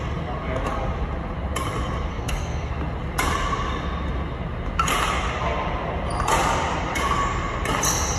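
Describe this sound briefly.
Badminton rackets striking a shuttlecock during a rally.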